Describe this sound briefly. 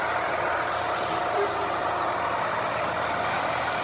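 Massey Ferguson tractor's diesel engine running steadily and loudly, labouring under the weight of a trolley heaped with bricks that it cannot pull away.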